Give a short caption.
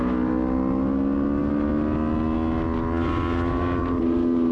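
Sport motorcycle engine heard from the rider's seat while cruising.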